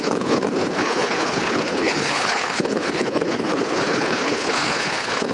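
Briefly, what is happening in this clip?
Fireworks display.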